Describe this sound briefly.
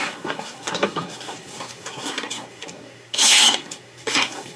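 Steak knife blade drawn in quick repeated strokes across a strop loaded with green compound, a dense run of rubbing swipes.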